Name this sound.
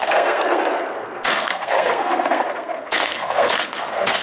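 shotgun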